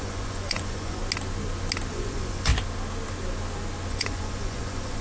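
Clicks of a computer mouse and keyboard while objects are selected and erased in CAD software: about five sharp, separate clicks at uneven intervals, over a steady low hum.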